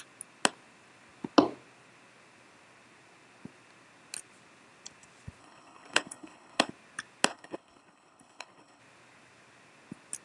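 Scattered computer mouse clicks over near-silent room tone, a few early on and a quick cluster of about half a dozen about six to seven and a half seconds in.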